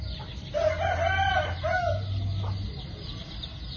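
A rooster crowing once, one drawn-out crow starting just under a second in and lasting about a second and a half, over a steady high-pitched hiss.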